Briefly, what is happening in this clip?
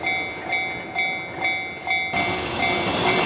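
Railway level-crossing warning bell ringing in a fast repeating ding while a train rumbles past on the tracks.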